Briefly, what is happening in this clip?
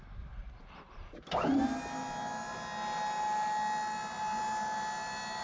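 Knocks and clatter as a heavy item is rolled onto a truck.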